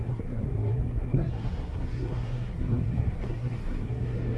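Meitetsu 1200 series electric train running on the line, heard from inside the car: a steady low rumble, with one sharp knock about a second in.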